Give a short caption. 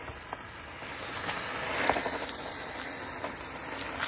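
Small brushed-motor RC drift car, the HBX Haiboxing 2103, driven in repeated slides on asphalt. The electric motor whines as it speeds up and eases off, and the tyres scrub and skid across the pavement in surges.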